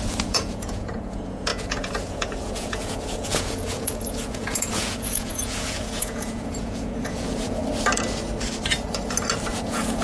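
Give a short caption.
Metal hand tools (wrenches and a ratchet) clinking and clicking against the mower's PTO clutch pulley and bolt as they are fitted and shifted.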